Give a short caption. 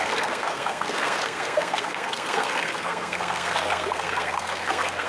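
Small waterfall with water splashing and trickling steadily.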